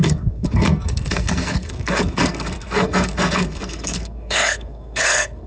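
A metal key scraping, clicking and rattling as it is worked into a dirt-clogged truck flatbed storage-box lock freshly treated with dry lock lube. Three short hisses come in the second half.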